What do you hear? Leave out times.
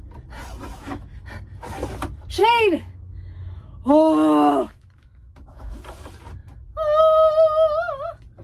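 Plastic clicks and knocks as the inner frame of a Dometic Mini Heki skylight is pushed and worked into place overhead, interrupted by short effortful vocal cries and a held hum.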